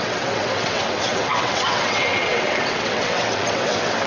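Steady background noise of an indoor arena, broken about one and a half seconds in by a short sharp yelp-like call, with a brief high thin tone just after two seconds.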